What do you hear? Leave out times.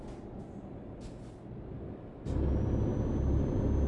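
Road vehicle noise on a drive.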